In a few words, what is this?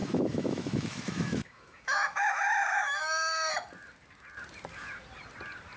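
rooster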